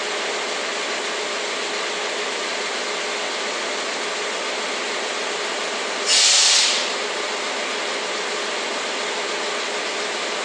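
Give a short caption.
DE10 diesel-hydraulic locomotive's V12 diesel engine idling steadily while compressed air is let off during the air-system function check.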